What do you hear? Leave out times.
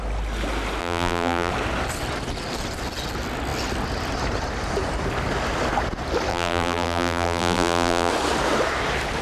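Sea surf washing on the shore in swelling waves, with gusts of wind on the microphone.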